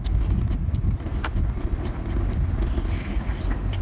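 Steady low rumble of wind buffeting the microphone, with scattered sharp clicks and crackles of lobster shell being pulled apart and chewed.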